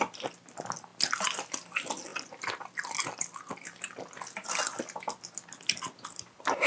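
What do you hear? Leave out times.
Close-miked eating of creamy fettuccine pasta: wet, sticky chewing and lip smacks throughout, broken by several short, loud slurps of noodles.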